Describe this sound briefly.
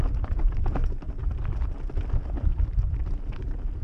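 Mountain bike riding over a rocky dirt track, heard on a GoPro action camera's microphone: wind buffeting the mic with a constant low rumble, and the tyres and frame rattling and clicking over loose stones.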